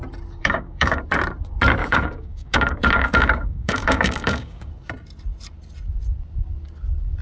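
Sharp clinks and knocks of small hard objects handled in quick succession, about fifteen strikes between about a half and four and a half seconds in.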